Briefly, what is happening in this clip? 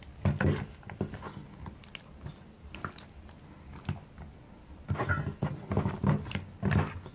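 Brief, scattered handling noises from a raw whole chicken being pressed and moved about in a stainless steel bowl, in two busy stretches.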